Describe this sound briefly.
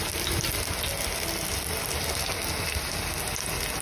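Breaded pork fillets deep-frying in hot oil in a pan: a steady sizzle with scattered crackles and pops.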